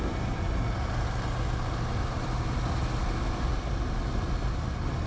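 Ducati Scrambler's air-cooled L-twin on its stock exhaust running steadily while the motorcycle cruises, mixed with a steady rush of wind and road noise.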